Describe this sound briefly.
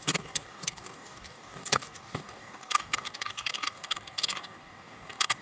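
Irregular metallic clicks and clinks of a wrench and spacers on a motorcycle's rear wheel axle as it is loosened and taken apart.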